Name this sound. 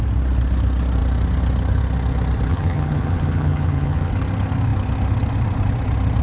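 tractor engine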